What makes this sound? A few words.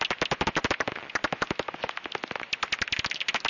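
bat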